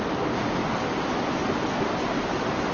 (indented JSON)
{
  "title": "奇岩橋, Rueisuei Township - Stream",
  "date": "2014-10-09 13:45:00",
  "description": "Stream\nZoom H2n MS+XY",
  "latitude": "23.49",
  "longitude": "121.47",
  "altitude": "81",
  "timezone": "Asia/Taipei"
}